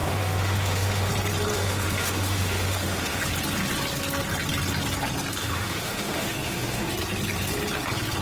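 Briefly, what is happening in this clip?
Water trickling steadily from a pipe into a small brick fish tank, with splashing as a plastic scoop is dipped into the water and lifted out.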